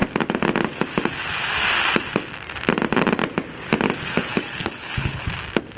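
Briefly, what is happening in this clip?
Fireworks display: a rapid, near-continuous barrage of sharp bangs and cracks from bursting shells.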